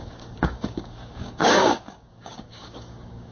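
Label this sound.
horse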